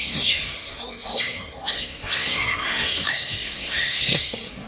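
Macaques screaming: a run of high-pitched calls, several sliding down in pitch, with short breaks between them.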